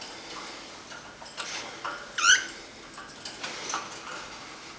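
Cockatiel giving one short, shrill chirp about two and a half seconds in, a quick run of rising notes, among light clicks and rattles from the wire birdcage being handled.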